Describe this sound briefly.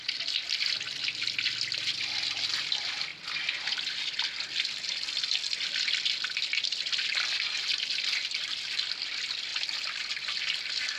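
Water running and splashing as hands wash raw fish, squeezing it in a plastic bag under the stream, with a steady crackly patter and drips.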